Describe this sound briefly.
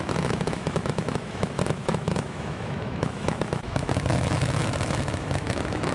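Aerial fireworks display: a dense, continuous barrage of many rapid bangs and crackling bursts, loud with no let-up.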